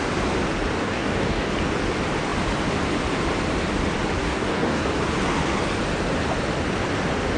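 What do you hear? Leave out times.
Steady rush of river water pouring through a whitewater chute over rock ledges.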